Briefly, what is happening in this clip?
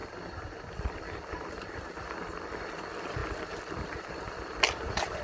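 Polygon Xtrada 5 mountain bike rolling along a rough narrow dirt and concrete trail.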